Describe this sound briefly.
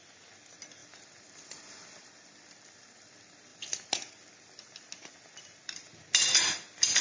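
Metal kitchen utensils clinking and scraping against a metal kadhai of simmering sugar syrup.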